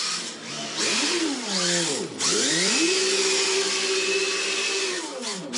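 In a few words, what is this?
engine sound module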